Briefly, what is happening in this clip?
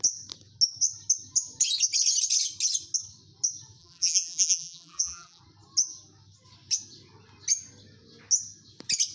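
A colony of caged lovebirds chattering: shrill, sharp chirps in runs of quick repeated notes and dense clusters.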